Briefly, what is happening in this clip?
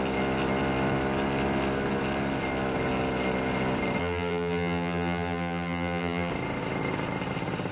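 The big single-cylinder two-stroke engine of a 1970 Arctic Cat Panther 340J snowmobile running under way while it tows a caboose, its pitch gently rising and falling.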